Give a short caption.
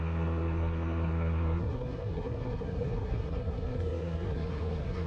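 Outboard water-jet motor of an inflatable boat running steadily at planing speed.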